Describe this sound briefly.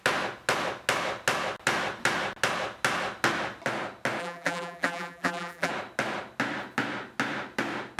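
End of a wooden rolling pin pounding folded cloth on a board, beating flower petals to press their colour into the fabric.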